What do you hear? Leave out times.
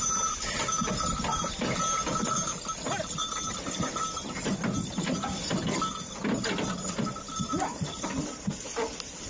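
Ongole bullock cart loaded with sugarcane rolling over a rough field: irregular knocking and clattering of the cart and the bullocks' hooves.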